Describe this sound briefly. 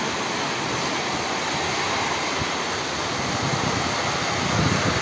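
Heavy rain pouring down, a steady hiss that slowly grows louder.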